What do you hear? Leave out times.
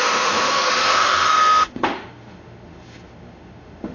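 Table saw starting and ripping through a mahogany guitar neck blank held in an angled jig, cutting a 15-degree scarf joint.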